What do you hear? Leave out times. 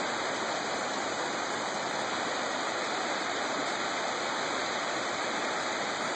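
Mountain river rushing over boulders and through shallow rapids: a steady rush of water.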